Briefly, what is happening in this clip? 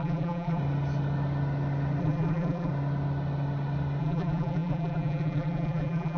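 Cockpit noise of a Piper Malibu JetProp DLX in flight: its Pratt & Whitney PT6A turboprop and propeller make a steady, loud low drone with a fainter steady whine above it.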